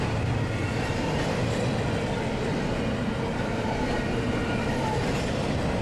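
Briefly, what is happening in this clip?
Double-stack intermodal container cars rolling past, steel wheels clattering over the rails in a steady clickety-clack, with thin squealing tones from the wheels at times.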